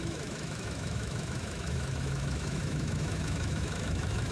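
Toyota Innova engine idling under the hood with the air-conditioning compressor running: a steady low hum that grows slightly louder about two seconds in.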